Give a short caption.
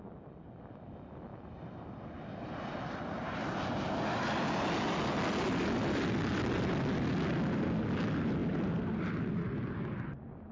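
F-15 Eagle fighter jet taking off at full thrust with afterburner, its twin turbofan engines building to a loud, rushing noise as it passes.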